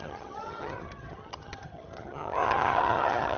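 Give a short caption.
Rugby players and spectators shouting and calling at a match.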